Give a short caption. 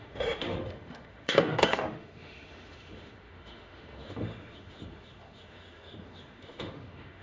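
Chickens clucking, with rapid high chirps throughout.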